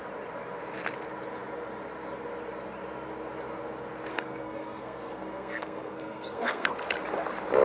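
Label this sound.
water splash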